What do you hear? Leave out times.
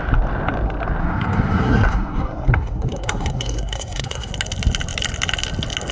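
Underwater sound picked up by a camera submerged among pier pilings: a dense, steady crackle of clicks.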